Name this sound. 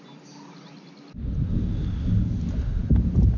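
wind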